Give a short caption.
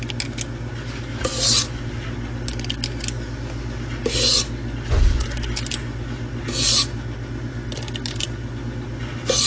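Small squeeze-release ice cream scoop scraping thick cheesecake filling out of a mixing bowl and releasing it into cups.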